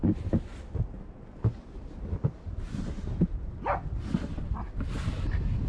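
A small dog giving a few short cries, the clearest about three and a half seconds in, over wind rumbling on the microphone.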